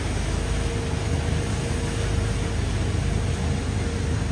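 Steady rumble and hiss of a vehicle driving along a road, with a faint steady hum in the first half.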